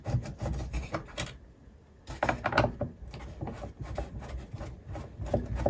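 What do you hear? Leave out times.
A hand screwdriver backing screws out of the plastic housing of a bidet toilet seat's slow-close damper: faint scraping and small clicks of the bit and the plastic.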